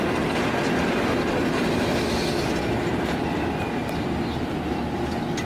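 Passenger coaches rolling slowly past on the rails as the train slows to a stop: a steady wheel rumble that gradually fades, with a few sharp clicks and a faint high wheel squeal in the middle.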